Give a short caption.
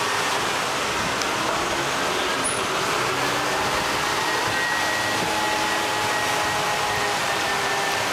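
Indistinct chatter of voices over the steady noise of street traffic.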